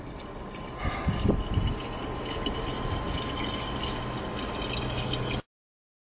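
Drinking-water vending machine running, water pouring into a large plastic bottle with the machine's pump humming steadily, after a few knocks between one and two seconds in. The sound cuts off abruptly shortly before the end.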